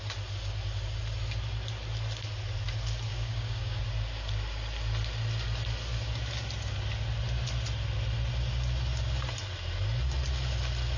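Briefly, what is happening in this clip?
Off-road vehicle engine running with a low, steady drone that dips briefly a few times, with scattered clicks and rattles over it.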